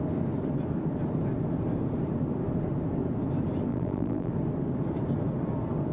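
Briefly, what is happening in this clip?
Steady jet airliner cabin noise in flight: an even engine and air hum with indistinct chatter of people in the cabin.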